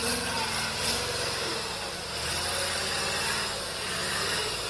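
Engine of an old log-hauling truck running steadily as it moves under a full load of logs.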